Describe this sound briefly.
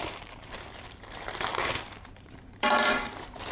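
Plastic courier mailer bag crinkling as it is cut and pulled open.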